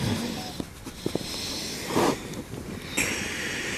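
A man breathing faintly close to the microphone: several breaths in and out, a brief hum a little past the middle, and a sharper breath about three seconds in.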